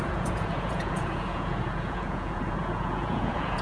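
Steady road and tyre noise inside a car's cabin while it drives at highway speed.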